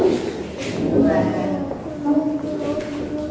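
Voices talking and calling out, with one voice holding a long, steady sung note for about a second and a half in the second half.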